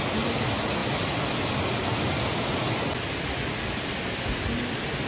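Steady rushing of water pouring over a rocky river cascade.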